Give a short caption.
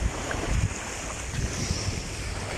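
Wind buffeting a phone microphone in uneven gusts, over the steady hiss of small waves washing onto a pebbly beach.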